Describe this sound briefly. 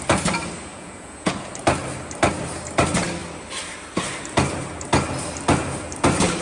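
Mechanical punch press stamping a perforated steel ceiling carrier strip in its die.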